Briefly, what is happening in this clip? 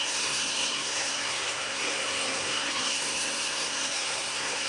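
Table saw starts up and runs with a steady whine while a plywood piece is pushed over the partly raised blade in several passes, cutting notches.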